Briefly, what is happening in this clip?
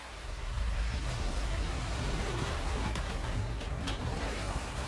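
Muddy floodwater rushing in a flash flood.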